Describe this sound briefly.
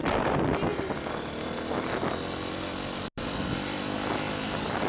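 Small dirt bike engine running steadily as the bike rides across grass.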